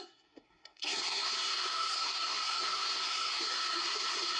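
Drill press spinning a countersink bit against a drilled hole in a stainless steel pot bottom to take off the burr. After a few light clicks it starts about a second in as a loud steady whir with a steady high whine, then stops abruptly just before the end.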